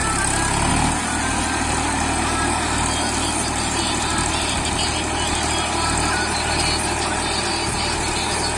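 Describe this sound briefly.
Massey Ferguson 241 DI tractor's three-cylinder diesel engine running steadily under load as it pulls its cage wheels through deep paddy-field mud.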